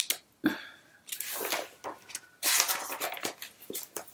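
Paper rustling with a few small clicks and knocks: pages of a picture book being handled and turned.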